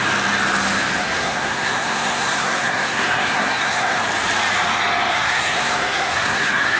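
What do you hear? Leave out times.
Pressure-washer foam lance spraying snow foam onto a car's bodywork: a steady hissing spray whose pitch wavers up and down as the jet sweeps across the panels.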